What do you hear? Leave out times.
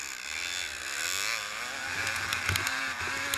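Twinshock motocross bike's engine heard from a camera mounted on the bike, revving up and down again and again as it is ridden hard.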